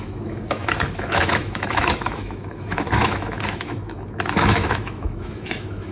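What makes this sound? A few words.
plastic bag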